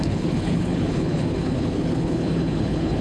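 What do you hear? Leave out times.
Cabin noise of an MD-83 airliner rolling on the ground after landing: a loud, steady rumble of its engines and wheels.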